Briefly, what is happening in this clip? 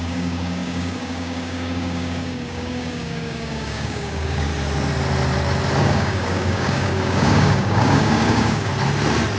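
Heavy trucks' diesel engines pulling away and driving.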